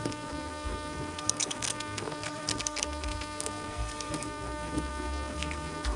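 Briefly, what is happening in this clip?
Scattered small clicks, taps and rustles of hand tools and plastic packaging being handled on a desk, over a steady electrical hum.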